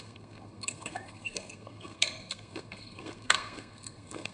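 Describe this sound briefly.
Metal fork and spoon clinking and scraping against a ceramic bowl as noodles are stirred and lifted out of the broth.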